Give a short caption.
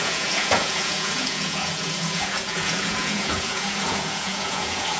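Water running from a hose into a metal barrel, a steady pouring rush.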